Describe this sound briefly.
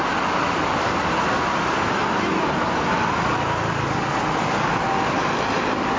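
Steady road traffic noise from cars and motorbikes on a busy city street, a continuous rumble without a break.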